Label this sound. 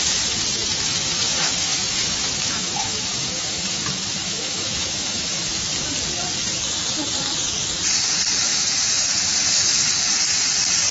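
frying food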